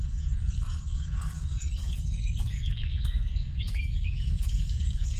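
Many small birds chirping and twittering over a steady low rumble.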